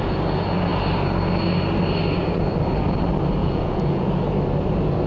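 Aircraft engine noise, a steady low drone with a faint high whine above it.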